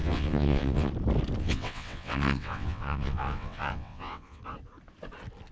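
A dog running with a camera strapped to its harness: heavy rumbling of movement on the microphone for the first couple of seconds, then quick rhythmic panting that fades near the end.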